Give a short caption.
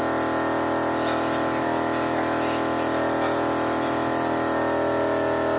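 Toyota Innova engine running steadily, with the steady hiss of a compressed-air spray gun feeding carbon cleaner into it during an engine carbon clean.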